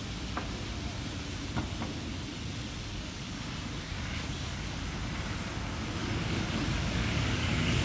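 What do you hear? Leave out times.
A vehicle passing on a wet road in the rain.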